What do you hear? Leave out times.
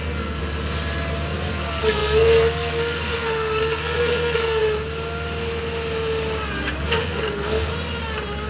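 Bobcat 722 skid steer loader's engine running steadily as it drives and pushes brush with its bucket. Several times it gets louder, with a higher wavering whine.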